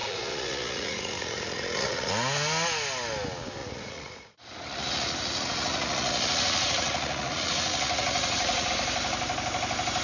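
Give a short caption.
Two-stroke chainsaw revving up and down over and over while cutting branches off a felled teak tree, with two longer held revs as it bites through wood.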